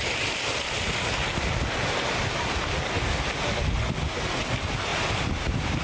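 Fountain water jets splashing steadily into a pool basin, with wind buffeting the microphone.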